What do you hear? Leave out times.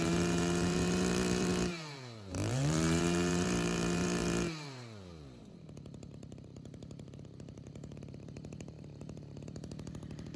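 Mitsubishi TL26 brush cutter's 26 cc two-stroke engine idling roughly.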